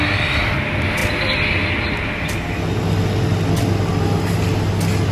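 Steady low rumbling background noise. About two and a half seconds in it gives way to a steadier low hum, with a few faint clicks.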